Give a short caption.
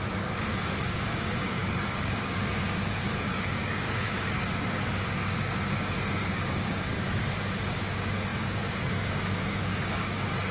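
A boat's engine running with a steady low drone, unchanging throughout.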